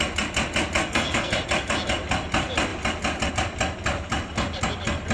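Demolition hammer pounding concrete in a fast, even rhythm of about five blows a second, over the low drone of a running engine.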